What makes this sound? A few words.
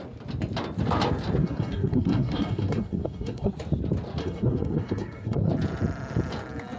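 sheep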